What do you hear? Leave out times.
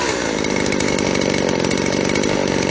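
Modified Poulan 2150 two-stroke chainsaw idling.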